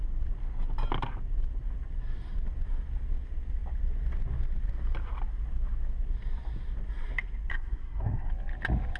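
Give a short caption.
Heard from inside the cab, a Ford F-150 pickup driving on a dirt road: a steady low rumble of engine and tyres, with scattered knocks and rattles as it goes over bumps.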